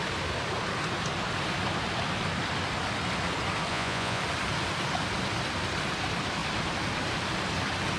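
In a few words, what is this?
stream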